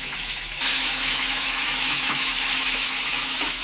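Hot oil sizzling around a large whole fish frying in a wok; the sizzle gets louder about half a second in, and a steady low hum joins it.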